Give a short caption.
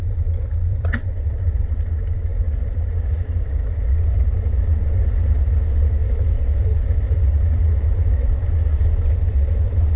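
Steady low rumble of riding a bicycle along city streets: wind and road noise picked up while riding, with a few faint clicks.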